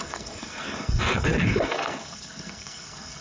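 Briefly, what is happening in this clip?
Kayak paddle strokes: the blade dipping and pulling through calm water.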